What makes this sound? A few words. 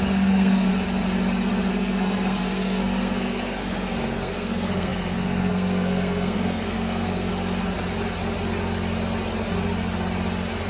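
truck engine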